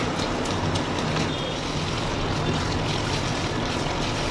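Spice paste and oil sizzling steadily in a frying pan as fried paneer cubes are tipped in and stirred with a silicone spatula, with faint crackles through the hiss.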